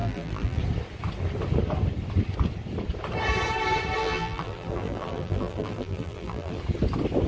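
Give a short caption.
Street traffic heard from a moving horse-drawn carriage.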